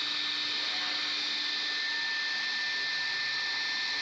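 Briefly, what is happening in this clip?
Spindle of a 4-axis CNC router running at high speed while its bit carves a white foam block: a steady high whine over a constant hiss of cutting.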